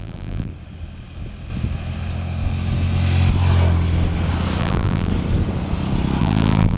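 Motor vehicle engine running close by: a steady low hum that grows louder about one and a half seconds in, with the rush of passing road traffic through the middle.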